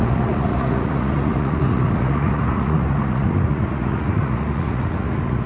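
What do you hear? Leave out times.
Steady outdoor city background noise: a constant low rumble and hiss with no distinct events.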